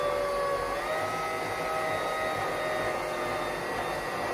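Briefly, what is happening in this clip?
Electric stand mixer running steadily with its cookie paddle, working dry ingredients into a thick cookie dough.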